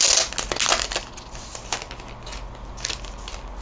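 Clear plastic sleeve crinkling in the hands as it is opened and a stack of photo cards is taken out. The crinkling is loudest in the first second, then only a few faint rustles follow.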